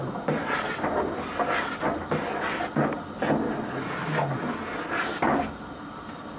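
A spoon stirring a hot soap, borax and soda-crystal solution in a stainless steel stockpot, knocking irregularly against the pot's sides about once a second, over a steady hiss.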